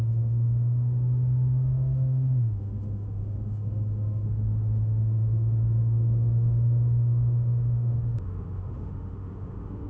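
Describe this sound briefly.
The exhaust note of a 2007 Lincoln MKZ's 3.5-litre V6 through Flowmaster Delta Flow 40 Series mufflers, heard from inside the cabin with the windows up, as the car drives and accelerates.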